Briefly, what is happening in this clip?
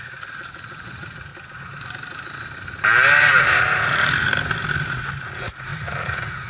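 Dirt bike engine running and revving up and down while riding over rough, muddy ground, the pitch rising and falling with the throttle.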